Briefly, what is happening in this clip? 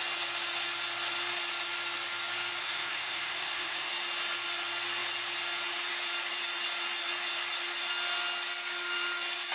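Handheld drill spinning a wire wheel brush against the steel yoke of a driveshaft: a steady motor whine over a scratchy hiss.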